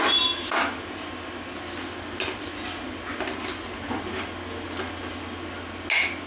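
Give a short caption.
Sharp plastic clicks and knocks as a fan heater's plug is handled, pushed into a wall socket and the socket switch flicked.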